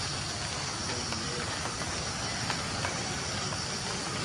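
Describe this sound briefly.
Steady, high-pitched insect chorus over a low, even background rumble, with a few faint clicks.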